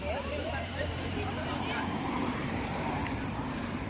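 Street ambience: a low, steady traffic rumble with faint voices of people nearby, no clear words.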